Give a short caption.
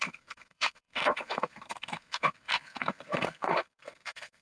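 Quick, irregular clicks and knocks of small metal and wooden parts handled on a plywood workbench as a wooden miter gauge is taken apart.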